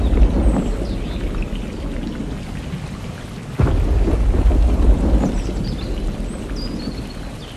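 Heavy rain falling with deep rumbling thunder. The downpour sound drops back, then comes in loud again suddenly about three and a half seconds in.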